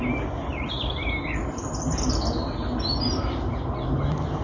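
Small birds chirping, a run of short high calls and quick rising and falling notes in the first half, over a steady low rumble.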